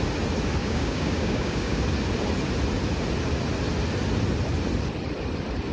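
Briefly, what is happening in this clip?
Athirappilly waterfall in heavy flow: a deep, steady rush of falling water.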